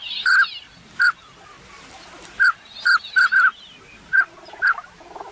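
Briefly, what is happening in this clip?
Northern pintail calls used as a duck-hunting lure: many short whistled notes, often in quick runs of two or three.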